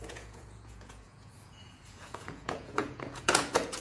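Several short, hard plastic clicks and knocks, coming closer together in the second half, as a motorcycle's plastic side cladding panel is pressed and tapped into its fairing slots.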